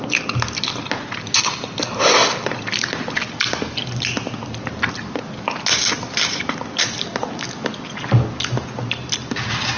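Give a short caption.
Close-miked chewing and wet mouth sounds of someone eating instant cup noodles, with a run of irregular crunchy bites and clicks.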